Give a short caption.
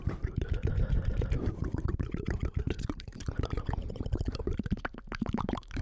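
ASMR 'inaudible' mouth sounds and unintelligible whispering right into a microphone: a dense run of rapid wet clicks and pops over a low breathy rumble.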